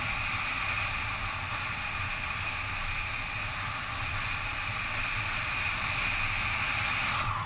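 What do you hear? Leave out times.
Wind rushing over a helmet-mounted camera, with bicycle tyres hissing on wet asphalt during a fast road descent. A steady rush with a low rumble.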